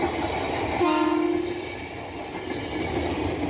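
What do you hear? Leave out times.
KRL Commuter Line electric multiple unit passing close by, its wheels rumbling and clattering over the rails and points.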